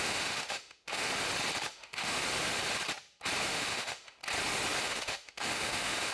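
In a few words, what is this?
impact wrench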